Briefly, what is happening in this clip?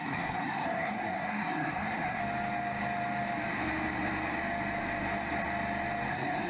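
SK modified race car's small-block V8 running hard at racing speed, heard onboard from just above the engine.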